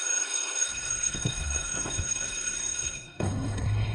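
School bell ringing with one steady, high-pitched tone that cuts off abruptly about three and a half seconds in, the signal for the break as pupils put on their coats.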